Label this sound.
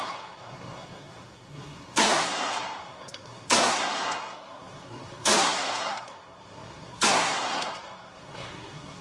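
pistol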